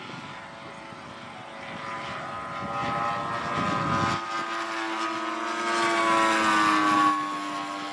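Two radio-controlled model RV-4 planes flying by in formation, their engines and propellers giving a droning tone that grows louder. The pitch drops as they pass, loudest about six and a half seconds in.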